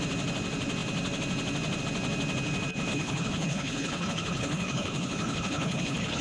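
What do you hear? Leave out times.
Bell 47 helicopter in flight, heard from on board: a loud, steady, rapid mechanical chatter from the piston engine and rotor, with steady high-pitched tones over it.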